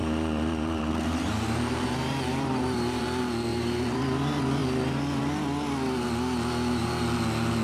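Small 48.6 cc engine of a CY50 mini rotary tiller running under load, its pitch wavering up and down as the six tilling blades dig into untilled soil.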